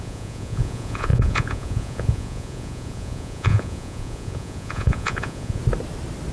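A few scattered sharp clicks and knocks over a quiet background, the loudest a deeper knock about one and a half seconds in.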